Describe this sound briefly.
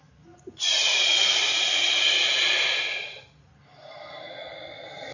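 A man breathing deeply and audibly as part of a seated breathing exercise.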